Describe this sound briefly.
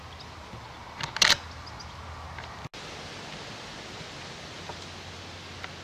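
Sharp, short shots from a .177 pre-charged air rifle (Logun Gemini).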